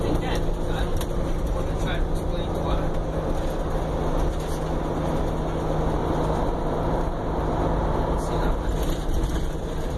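Inside a Prevost coach bus on the move: the diesel engine drones steadily under a constant rush of road and tyre noise.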